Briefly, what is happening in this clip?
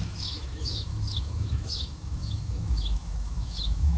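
Birds chirping over and over in short, high notes, over a low rumble.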